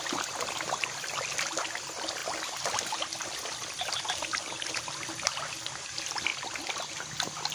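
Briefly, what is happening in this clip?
A crowd of Nile tilapia thrashing at the pond surface as they take feed, making a continuous patter of many small splashes.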